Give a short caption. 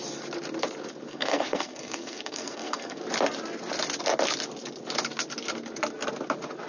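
Aluminium foil tape being pulled off its paper backing and pressed around the seam between an inline fan and its duct adapter to seal it airtight: crinkling and crackling, with several sharper crackles now and then.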